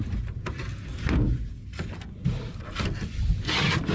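Rubbing and bumping handling noise aboard an aluminum jon boat, with one sharp knock about a second in, over a low steady rumble of wind and water.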